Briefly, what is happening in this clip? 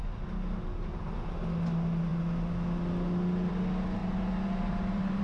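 BMW E92 335i race car's N54 twin-turbo inline-six running hard, heard onboard: its note rises under acceleration and drops back with each shift and braking zone, over and over.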